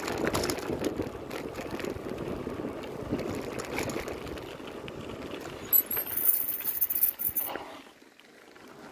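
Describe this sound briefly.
Mountain bike tyres rolling over a dry dirt road, with wind on the microphone and small knocks and rattles from the bike.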